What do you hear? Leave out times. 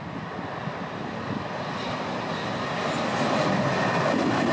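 Container freight train running through a station without stopping.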